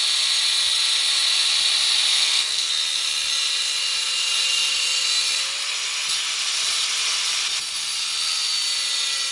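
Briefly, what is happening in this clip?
Angle grinder running under load as its disc grinds slots into the heads of the steel tamper-proof bolts holding a VW ECU, so they can be turned out with a flat-head screwdriver: a steady high motor whine over the hiss of the disc on metal, the load and pitch shifting several times as it bites.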